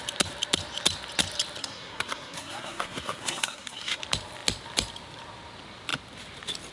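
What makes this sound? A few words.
knocks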